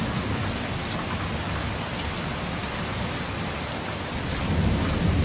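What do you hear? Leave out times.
Heavy rain falling with a steady hiss.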